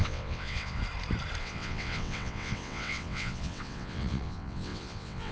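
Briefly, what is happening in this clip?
Spinning fishing reel being wound in against a hooked fish, its gears giving a faint run of small ticks, under a steady rumble of wind on the microphone.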